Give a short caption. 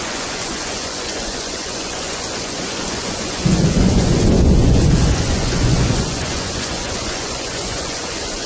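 Steady rain hissing.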